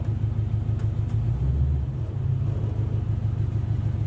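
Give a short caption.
Box Chevy Caprice's 312 small-block V8 revving hard in a burnout, the rear tires spinning on concrete.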